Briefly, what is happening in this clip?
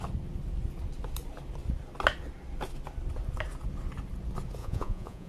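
Handling of a cardboard retail box: paperboard tapping and scraping as the inner tray is slid back into its sleeve.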